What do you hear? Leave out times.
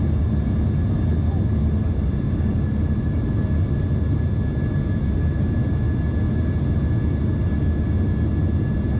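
Steady cabin noise inside an Embraer ERJ-145 regional jet on approach: a loud low rumble of its rear-mounted turbofan engines and the airflow.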